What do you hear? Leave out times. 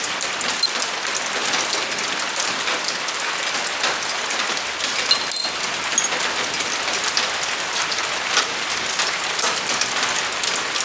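Steady rain falling, an even patter with fine crackle. A few sharp clicks of tools on metal stand out.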